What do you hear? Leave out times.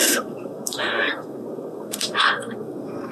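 A person's short, sharp breaths and huffs, about half a dozen, with mouth and chewing sounds, while sucking on a very sour lemon candy: a reaction to the sourness.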